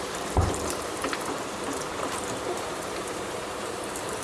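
Hot oil sizzling with many fine crackles around breaded potato patties (aloo tikki) deep-frying in a pan as they are turned over. One loud knock about half a second in.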